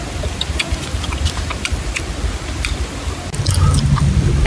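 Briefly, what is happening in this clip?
A person eating grilled catfish with the fingers: faint, irregular clicks and smacks of chewing and of picking at the fish.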